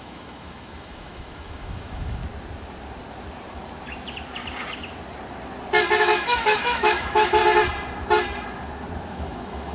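Ashok Leyland bus's horn sounding a rapid run of short toots for about two seconds, starting about six seconds in, with one more toot shortly after. Under it runs a steady high drone of insects.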